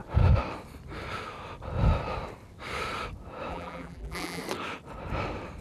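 Slow footsteps crunching through wood-chip mulch, about one step a second, with two duller thuds about half a second and two seconds in.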